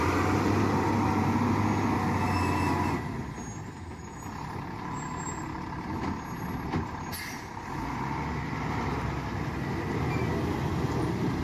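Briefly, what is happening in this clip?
Diesel engines of loaded ten-wheel goods trucks running under load.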